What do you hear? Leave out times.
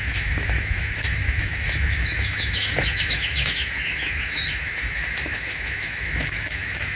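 Guinea pigs crunching dry food pellets.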